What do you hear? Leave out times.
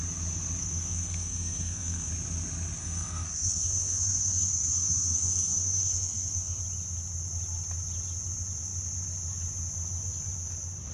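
A longtail boat's engine running steadily at a low pitch.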